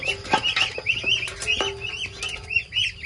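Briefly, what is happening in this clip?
A crowd of ducklings peeping.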